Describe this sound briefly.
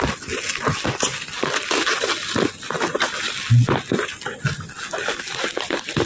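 Black plastic mailer bag and packing tape crinkling and tearing as they are pulled open by hand, a dense run of sharp crackles.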